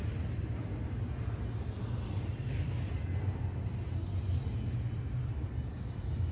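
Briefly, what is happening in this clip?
Steady, loud low rumble of a freight train.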